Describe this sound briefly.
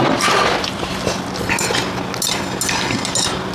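Table eating sounds: a metal spoon and chopsticks clinking against stainless-steel bowls.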